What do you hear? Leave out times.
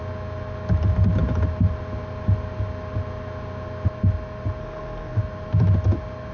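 Computer keyboard typing picked up dull and muffled, in two short flurries of keystrokes, over a steady electrical hum.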